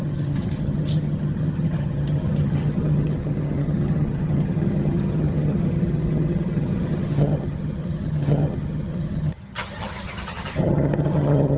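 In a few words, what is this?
car engine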